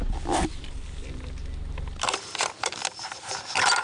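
Low rumble of a car heard from inside the cabin, which cuts off abruptly about two seconds in. Then come a few sharp metallic clicks and clacks from a scoped hunting rifle being handled, with the loudest near the end.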